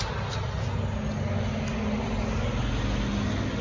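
Street traffic dominated by a tractor-trailer's diesel engine running as the truck moves along the road: a steady low rumble, with a steady engine hum coming in about a second in.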